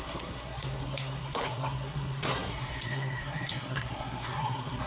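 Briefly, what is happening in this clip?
Bakery kitchen work.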